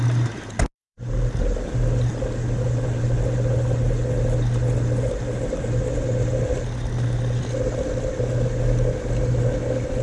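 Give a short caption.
Metal lathe running steadily with a strong low hum while machining the splined end of a truck steering column.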